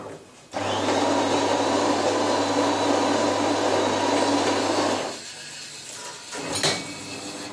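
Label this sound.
robot motor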